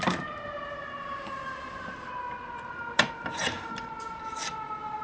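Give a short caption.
Wood lathe switched off and coasting down.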